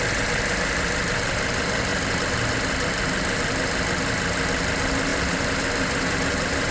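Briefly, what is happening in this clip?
Mazda 3's engine idling steadily.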